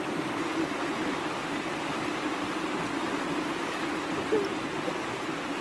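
Shallow, rocky river flowing over and around stones: a steady rush of running water.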